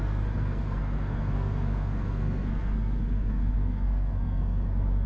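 Vehicle engine running steadily with road and tyre noise, heard from inside the moving vehicle.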